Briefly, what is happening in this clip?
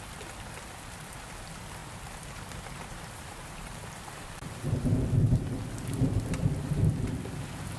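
Steady rain falling.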